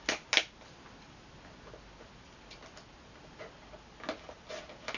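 Hands working at a stubborn clear plastic candy bag: a few sharp clicks and crinkles in the first half second, then a quiet stretch, then scattered clicks again in the last second or so.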